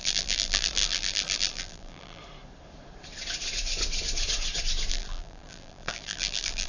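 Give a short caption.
Hands rubbing briskly palm against palm, rolling a lump of masking putty into a ball.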